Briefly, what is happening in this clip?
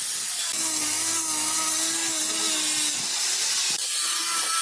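Wood being sawn and worked with tools, the sound changing abruptly several times.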